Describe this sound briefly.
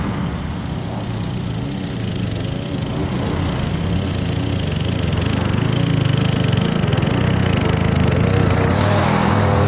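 Powersmart 21-inch walk-behind lawn mower's 144cc single-cylinder four-stroke engine running steadily under load while cutting thick grass, growing louder and fainter as the mower is pushed toward and away along its passes.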